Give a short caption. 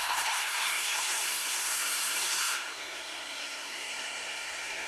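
Corded circular saw cutting a bird's-mouth notch into a wooden rafter board.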